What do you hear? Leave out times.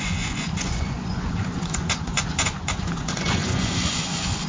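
Chickens scratching and pecking in loose dirt, a scatter of small clicks and scuffs.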